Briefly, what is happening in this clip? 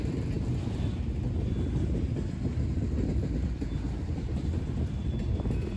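Loaded coal hopper cars rolling past close by: a steady rumble and clatter of steel wheels on rail.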